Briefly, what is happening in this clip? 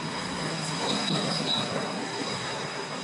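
Steady outdoor noise of street traffic and demolition machinery, with a low hum underneath.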